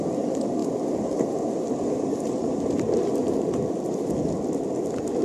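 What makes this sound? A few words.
longboard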